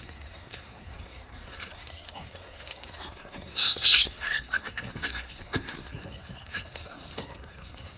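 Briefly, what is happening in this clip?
A troop of gray langurs feeding on apples: scattered soft clicks and rustles of fruit being handled and chewed.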